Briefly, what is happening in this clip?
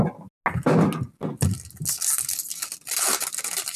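Foil trading-card packs of Panini Mosaic basketball being handled and set down in short rustles.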